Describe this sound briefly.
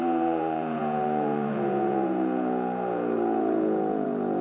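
Electromechanical civil-defense siren sounding an alert.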